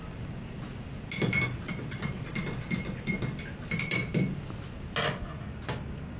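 Metal spoon stirring in a drinking glass, clinking against the glass again and again with a bright ringing tone for about three seconds, then one louder knock about a second later.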